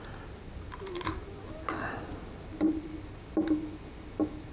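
A handful of light plastic clicks and taps, spaced about a second apart, from handling a power bank and a USB charging cable and pushing the cable's plug into the power bank.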